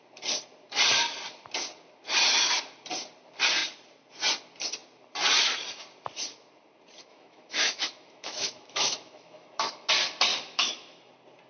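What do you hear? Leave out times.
Putty knife spreading and scraping wall putty across a plastered surface in many short, irregular rasping strokes, filling small holes as touch-up before repainting.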